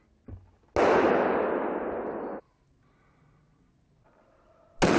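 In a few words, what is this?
rifle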